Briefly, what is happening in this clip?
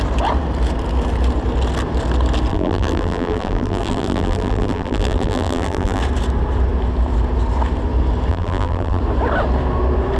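Steady low rumble with scattered rustles and knocks from clothing, a paper bag and a backpack being handled against a body-worn action camera.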